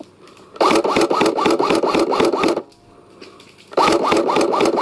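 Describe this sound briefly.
Airsoft gun firing on full auto.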